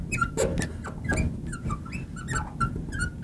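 Marker tip squeaking across a glass lightboard as a line of handwriting is written: a run of short, high squeaks, one for each pen stroke.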